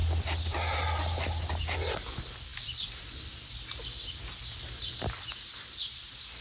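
Dry birch bark being shaved and crumpled by hand for tinder, with a low rumble under it for the first two seconds; then quiet with scattered faint clicks and ticks and one sharper click about five seconds in.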